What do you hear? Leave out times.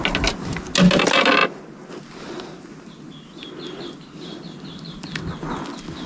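A small fish being unhooked and handled in gloved hands over a wooden boat deck: light knocks and rustles.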